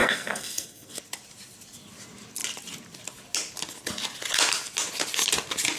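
A small folded paper leaflet from a Kinder Surprise egg being unfolded by hand: scattered crinkling and rustling, sparse at first and busiest near the end.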